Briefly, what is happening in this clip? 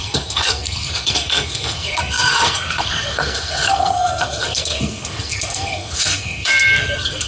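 A metal spatula scraping and clicking against a terracotta pan as cooked rice cakes are lifted out, in scattered short knocks. Chickens cluck and birds call in the background.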